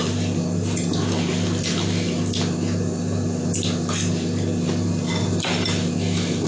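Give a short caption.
Someone eating french fries with a fork from a bowl: scattered small clicks and taps of the fork on the bowl, with soft chewing, over a steady low hum.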